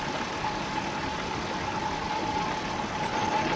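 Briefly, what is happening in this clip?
John Deere combine corn head harvesting standing corn: a steady mechanical rush from the running header with one constant whine held throughout.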